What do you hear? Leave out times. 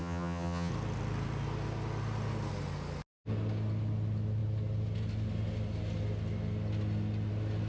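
Bad Boy ZT Elite zero-turn mower's engine running steadily while mowing grass.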